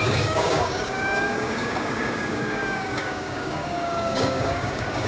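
Automated side-loader garbage truck lifting a wheeled bin with its hydraulic arm: several whining tones that slowly rise and fall over the running engine, with a few knocks from the bin and arm.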